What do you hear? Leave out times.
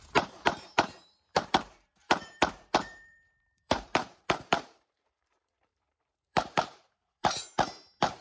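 Glock 17 Gen 5 MOS 9mm pistol firing rapid pairs and short strings of shots.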